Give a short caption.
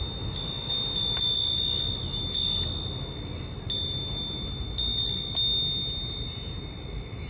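A wind chime tinkling in the breeze: many quick, irregular strikes over a ringing tone that carries on throughout.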